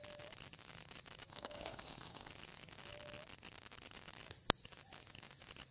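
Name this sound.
bird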